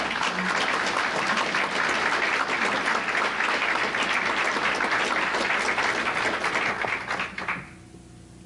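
Audience applauding, a dense steady clatter of many hands that stops fairly abruptly about seven and a half seconds in, leaving quiet hall tone with a faint hum.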